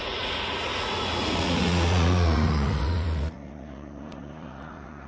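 Crop-spraying airplane's engine and propeller passing low overhead, growing louder and dropping in pitch as it goes by, loudest a little before two and a half seconds in. The sound cuts off abruptly about three and a half seconds in, leaving a fainter steady engine drone.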